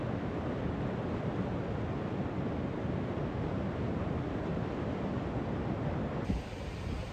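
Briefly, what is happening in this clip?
A fast, shallow mountain stream rushing over stones: a steady, even rush of water.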